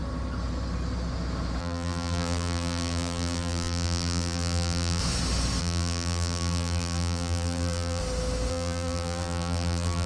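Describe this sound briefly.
Combine harvester running steadily while unloading grain through its auger into a hopper grain trailer, with a semi truck's engine running alongside.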